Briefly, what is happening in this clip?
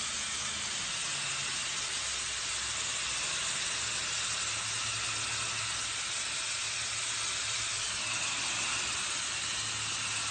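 Pressure washer jet blasting dirt off a concrete path: a loud, steady hiss of high-pressure water striking the surface, with a low hum coming and going underneath.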